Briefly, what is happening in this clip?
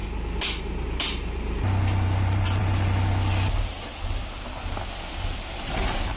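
A steel shovel scrapes and strikes sand in a tractor trolley several times.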